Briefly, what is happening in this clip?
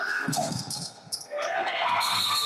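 Basketball game in a gym: a ball bouncing on the hardwood court amid players and spectators shouting, echoing in the hall.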